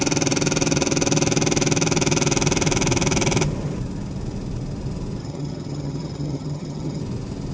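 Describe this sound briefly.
DIY inkjet bioprinter printing: its stepper motors, salvaged from old CD-ROM drives, drive the print head with a rapid, even ticking buzz.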